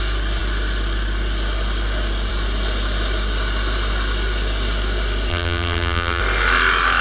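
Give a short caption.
Viper 150 motorcycle's single-cylinder engine running at a steady cruise, heard from the rider's seat with a steady low rumble of riding noise.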